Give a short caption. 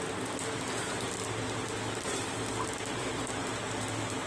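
Soft, steady sizzling with faint crackles from a hot pan as thick rice batter is poured over sautéed carrot and coconut.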